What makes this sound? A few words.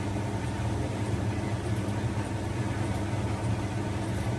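washing machine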